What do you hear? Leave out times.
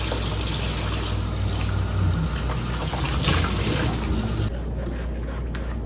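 Kitchen faucet running into a stainless steel sink, the stream splashing over a sponge and hands.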